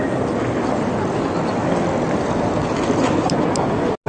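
Steady outdoor street noise, with two sharp clicks about three and a half seconds in, a quarter of a second apart.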